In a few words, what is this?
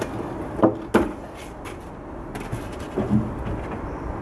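tailgate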